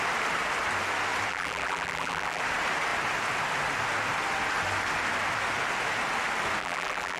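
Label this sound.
applause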